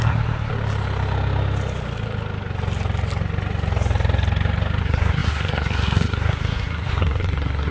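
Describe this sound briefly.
Land Rover 110 County's V8 engine running at low revs while crawling up a steep rutted off-road climb.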